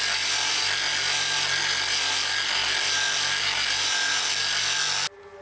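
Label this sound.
angle grinder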